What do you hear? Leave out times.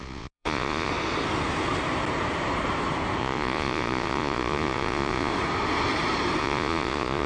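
Water rushing steadily over the ledge of 76 Falls.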